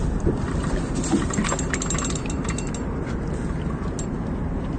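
Steady low wind and water noise aboard a small anchored boat, with a quick run of light clicks about one and a half seconds in.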